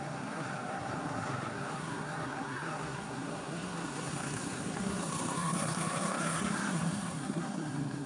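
Motor vehicle engine running on a nearby road, a steady rumble that swells louder from about four and a half to six and a half seconds in as a vehicle passes.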